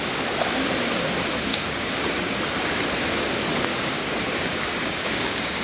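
Steady wash of splashing water in an indoor swimming pool hall as swimmers swim lengths in the lanes.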